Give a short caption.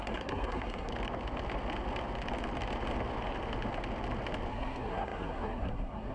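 Steady cabin road noise of a 2008 Ford Crown Victoria Police Interceptor driving at speed on a wet highway: tyres hissing on the wet pavement under engine and wind noise.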